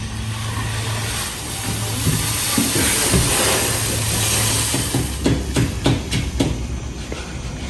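Long-handled bull float scraping across freshly poured wet concrete as it is drawn back toward the worker, a rough hiss that swells and fades. A quick run of sharp clicks and knocks follows about five and a half seconds in.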